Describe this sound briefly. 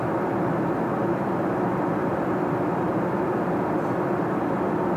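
Steady cabin noise of an Airbus A380 airliner in cruise, an even rushing hum, with a few faint clicks.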